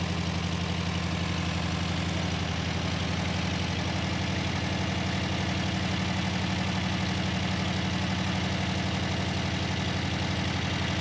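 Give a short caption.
1964 Volkswagen Beetle air-cooled flat-four engine idling steadily with its doghouse cooling fan turning. It runs evenly, 'not too bad'.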